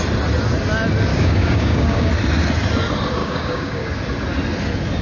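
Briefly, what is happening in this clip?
Double-stack intermodal well cars rolling past close by: a steady rumble of steel wheels on the rails.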